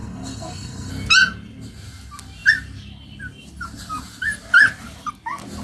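Young puppies whining and yelping in short high squeaks, a string of them with a few much louder yelps scattered through.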